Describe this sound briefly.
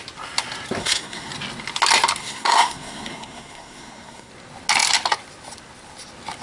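Spark plug wires being pulled off an old plastic distributor cap and pushed onto a new one by gloved hands.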